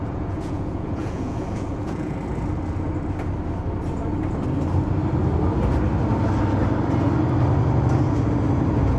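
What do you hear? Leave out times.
Mercedes-Benz Citaro C2 Hybrid Euro 6 city bus running.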